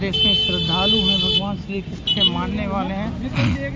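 Street traffic with voices talking, and a vehicle horn sounding a steady note held for about a second near the start, then a short toot about two seconds in.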